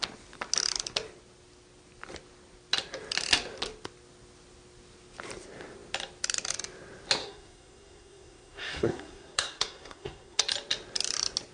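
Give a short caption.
A socket ratchet clicking in short, irregular runs as fasteners on top of a diesel engine's cylinder head are run down and torqued.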